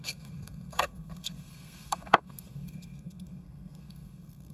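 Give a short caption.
Hands working jute twine and a knife on a wooden cutting board: rustling and scraping.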